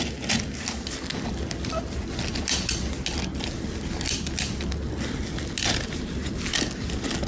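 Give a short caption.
Handling noise from a glass vase being wiped with a microfiber cloth by gloved hands: rubbing with many scattered sharp clicks and taps, over a low steady hum.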